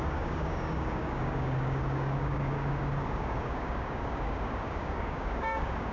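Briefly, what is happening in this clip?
Street traffic running steadily.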